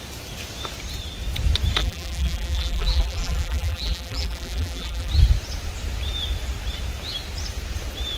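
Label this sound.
bird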